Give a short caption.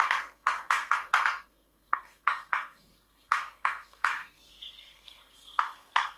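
Chalk writing on a chalkboard: clusters of short taps and scrapes, one for each stroke of the letters, with brief pauses between words.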